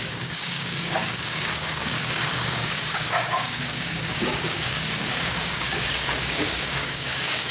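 Kitchen tap running steadily into a stainless-steel sink, a constant hiss of water, with a few short crackles of aluminium foil being torn and handled.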